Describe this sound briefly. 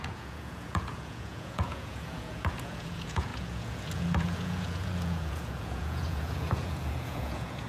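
A basketball bouncing on an asphalt court: a few bounces coming closer together as the ball settles after a shot.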